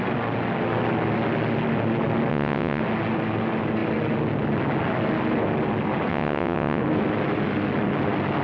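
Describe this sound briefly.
Piston aircraft engines droning steadily on an old film soundtrack, their pitch sliding up and down.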